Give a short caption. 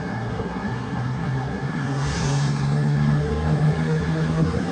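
CrossCountry Voyager diesel multiple unit's underfloor diesel engines running steadily at idle.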